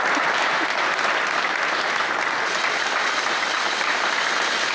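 Studio audience applauding: many hands clapping steadily at an even level.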